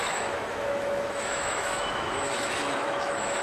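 Steady car body-shop machinery noise from the robotic assembly line, with a constant humming tone and a thin high whine over a broad hiss.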